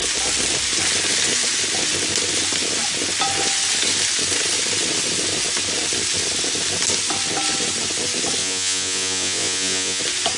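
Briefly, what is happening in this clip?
Mushrooms and carrots sizzling in a stainless steel frying pan over a gas flame, stirred with a wooden spatula. Four sharp knocks stand out.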